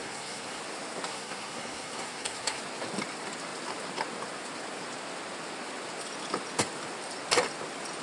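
Ice tools and crampons striking a frozen waterfall: scattered faint ticks, then two sharper strikes a little under a second apart about two-thirds of the way through, over a steady faint hiss.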